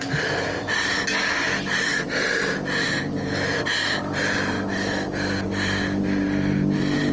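A man breathing hard and fast, about two breaths a second, over a steady low hum.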